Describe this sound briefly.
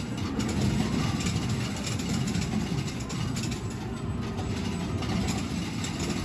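Game-arcade din around a medal-pusher machine: a steady, dense wash of machine noise, with many small clicks and clinks of metal medals running through it.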